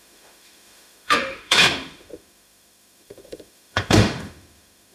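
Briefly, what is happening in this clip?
Microwave oven in use: a few sharp clunks as a metal tray goes in and the door shuts, a short beep.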